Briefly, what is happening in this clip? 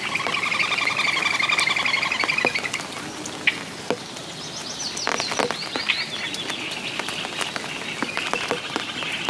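Spring rain falling on a forest pond: scattered heavy drops tap sharply and irregularly over a soft steady patter. Birds sing throughout.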